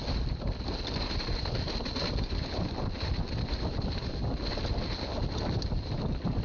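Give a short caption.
Wind buffeting the camera microphone on a Chumba Stella hardtail mountain bike descending a leaf-covered dirt trail at speed, with frequent knocks and rattles from the bike as it runs over bumps.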